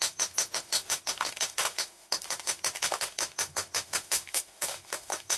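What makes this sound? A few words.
chalk scraping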